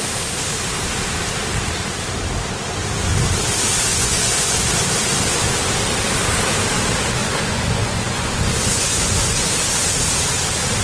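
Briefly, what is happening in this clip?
Kilauea's lava ocean entry: a continuous roar of surf and hissing steam, with wind on the microphone.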